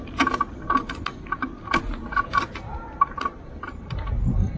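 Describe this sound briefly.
A ridden bicycle rattling and clicking over the road, with a fast run of sharp ticks and jingles and a repeating high-pitched squeak in short pulses. A few low rumbles of wind hit the microphone.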